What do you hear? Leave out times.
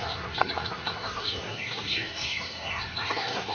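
Newly hatched chicks peeping: a steady stream of short, high chirps, with a hen's low clucks mixed in.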